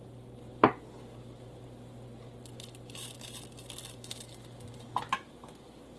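Spatula working under a pancake in a nonstick frying pan: a sharp click about half a second in, then a couple of seconds of faint high crackling as the pancake is lifted, and a lighter click near the end, over quiet room tone.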